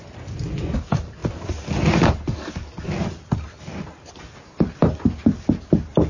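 A thin metal pick tapping through flattened bread dough onto an aluminium baking tray: a quick run of sharp taps, about four to five a second, in the last two seconds. Before it come soft pats and rubbing of fingertips pressing the dough, with one louder knock about two seconds in.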